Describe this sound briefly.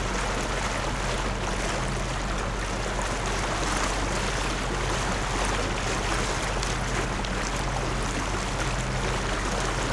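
Narrowboat moving slowly on a canal: a steady hiss of water moving past the bow over the faint, even low hum of the boat's engine.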